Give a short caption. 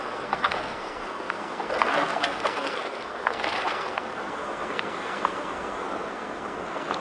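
Turbulent river water rushing steadily, with several bursts of splashing as a hooked smallmouth bass thrashes at the surface.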